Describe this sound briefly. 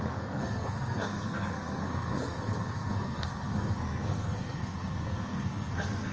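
Running noise of a train heard from inside a carriage: a steady low rumble of the wheels on the track, with scattered short clicks as the wheels pass over rail joints.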